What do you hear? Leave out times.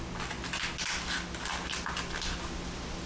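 A small bag of cart-assembly hardware crinkling and rustling in the hands as it is opened and the parts are taken out, in an irregular string of short crackles and clicks.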